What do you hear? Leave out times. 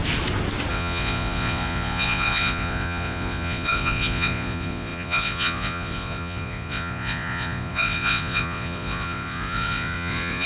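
Metal spoon stirring chopped cucumber and apple in a ceramic bowl, clinking against the bowl. The clinks are sharp and come at irregular intervals, a few in quick clusters.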